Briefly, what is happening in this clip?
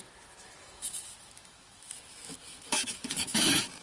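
A folding knife and fingers scraping and knocking against a disposable plate while a small fig is cut open.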